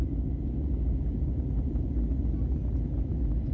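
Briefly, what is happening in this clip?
Steady low roar of an Airbus A321neo's engines and rushing air, heard from inside the passenger cabin during the climb after takeoff.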